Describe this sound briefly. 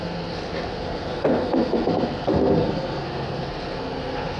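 Portable folding wheelchair ramp being unfolded and set down at a train door.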